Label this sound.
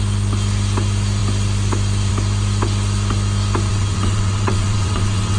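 clock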